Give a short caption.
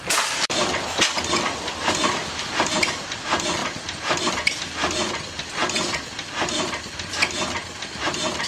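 1908 Hornsby-Akroyd 12 hp single-cylinder hot-bulb oil engine running, a steady metallic clatter of sharp clicks and knocks from its valve gear and moving parts.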